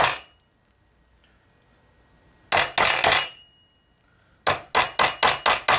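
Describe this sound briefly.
Small hammer tapping a seal installer and the seal's rim to drive a new rear main crankshaft seal into a Cummins 6BT's aluminium seal housing.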